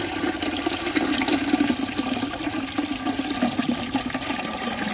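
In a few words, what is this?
pouring liquid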